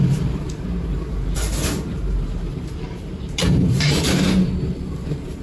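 Kitchen handling noises: two sudden knocks or clatters, one just after the start and a louder one about three and a half seconds in, as things are moved about on the counter, over a low steady rumble.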